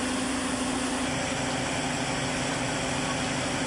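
Steady hum and hiss with one constant low tone, like an engine running at idle, holding even throughout with no knocks or clanks.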